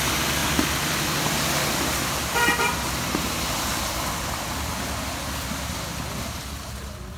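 Off-road vehicle's engine running steadily, with one short horn toot about two and a half seconds in.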